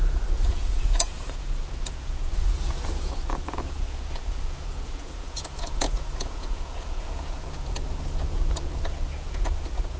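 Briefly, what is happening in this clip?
Small clicks and taps of a screw, washer and nut being handled and fitted to a motorcycle windscreen mounting plate: a few isolated clicks.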